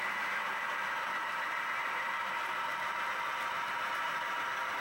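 HO-scale model freight cars and a caboose rolling past on the track: a steady hiss of small wheels running on the rails, with a faint steady whine in it.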